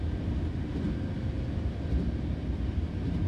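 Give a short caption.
Osaka Monorail 2000-series train running, heard from inside the car: a steady low rumble of its rubber tyres on the concrete guideway beam.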